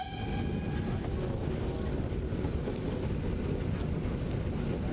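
The end of a steam whistle blast from the PKP Ol49 steam locomotive, a steady tone that cuts off just after the start and dies away within about a second. Then wind buffeting the microphone over the steady running of the locomotive.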